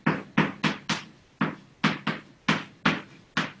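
Chalk writing on a blackboard: about a dozen short, sharp taps, irregularly spaced, as the symbols of an equation are chalked up stroke by stroke.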